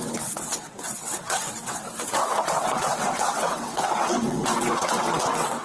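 Car engine running and revving as the car pulls away, over rapid knocking and rattling of a running person's gear and footsteps.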